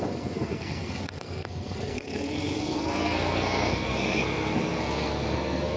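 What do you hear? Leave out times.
Cummins diesel engine of a VMZ-4252 city bus running steadily at idle.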